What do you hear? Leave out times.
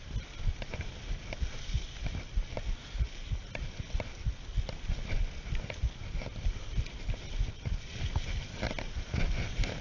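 Mountain bike riding fast down a leaf-covered dirt trail: tyres rushing through the leaves and the bike rattling over bumps, with a run of low knocks and a few heavier thuds.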